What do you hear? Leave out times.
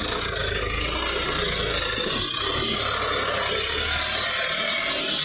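Sonalika tractor's diesel engine running with a rattle as the tractor works through deep, wet mud, its engine note shifting a couple of times.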